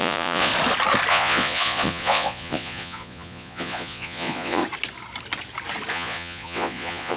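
Shallow water splashing as a person wades through it, dying away after about a second and a half. Then come small trickling water sounds and scattered sharp knocks of feet and gear against a wooden dugout canoe as he climbs in and pushes off. The sound cuts off abruptly near the end.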